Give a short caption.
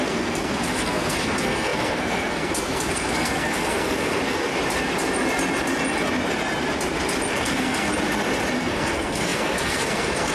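Freight train hopper wagons rolling past right beside the microphone, steel wheels clattering steadily over the rail joints.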